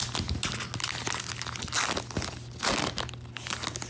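Wrapper of a trading-card pack being torn open and crinkled by hand: a string of short crackles, with the loudest tears about two seconds in and just before three seconds.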